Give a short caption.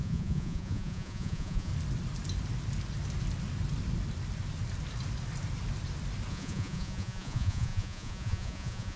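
Thunderstorm: steady rain with a low rumble of thunder throughout.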